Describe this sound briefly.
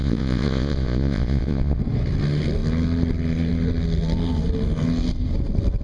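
Polaris RZR side-by-side's engine revving hard as it runs a dirt course, its pitch rising and falling again and again as it accelerates out of turns and backs off, over a steady low engine hum.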